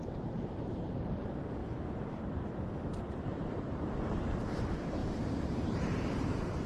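Surf washing on the beach, with wind buffeting the microphone in a steady low rumble. A brief swell of hiss comes about five and a half seconds in.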